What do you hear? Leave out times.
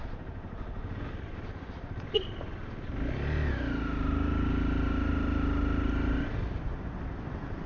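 Motorcycle riding through traffic: a continuous engine and road rumble.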